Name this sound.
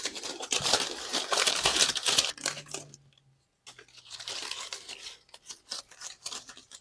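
plastic leaves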